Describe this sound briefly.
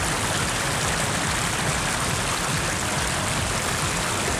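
Steady rush of moving water, an even hiss that holds without change.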